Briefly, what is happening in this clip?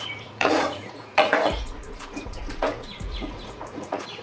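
Spatula stirring and scraping chopped chicken frying in oil in a nonstick pan, with repeated scrapes and taps against the pan.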